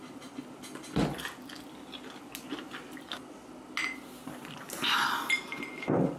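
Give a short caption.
A person eating salad close up: utensils clicking and scraping in a paper takeout bowl, with chewing. Scattered short clicks and soft crunchy bursts come and go throughout.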